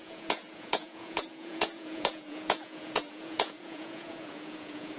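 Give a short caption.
Hammer blows driving a steel greenhouse ground post into the ground.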